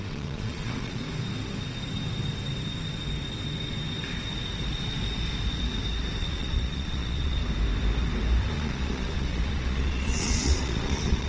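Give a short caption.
BTS Skytrain EMU-A1 electric train departing a station platform.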